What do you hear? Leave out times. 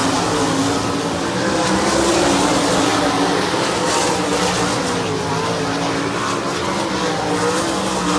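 A pack of 410 winged sprint cars' methanol-burning V8 engines running together around a dirt oval. It is a loud, continuous blend of engine notes that waver up and down in pitch as the cars pass and get on and off the throttle.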